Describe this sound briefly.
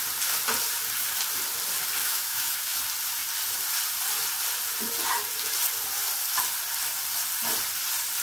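Shredded vegetables stir-frying in a nonstick wok: a steady sizzle, with a spatula scraping and knocking against the pan at irregular moments as it tosses the cabbage and carrot.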